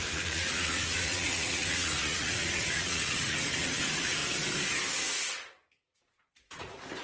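Hopper bucket spray gun blowing plaster mortar onto a wall with compressed air: a loud, steady hiss that cuts off about five and a half seconds in, then a short, weaker burst about a second later.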